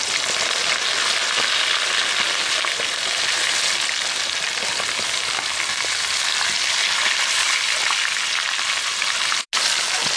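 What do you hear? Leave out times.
Whole spice-coated chicken deep-frying in hot oil in a karahi: a dense, steady sizzle and crackle.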